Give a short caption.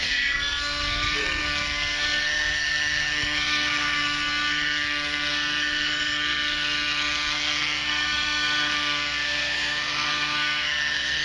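Thunder Tiger 30 nitro RC helicopter's two-stroke glow engine and rotor running at a steady high pitch.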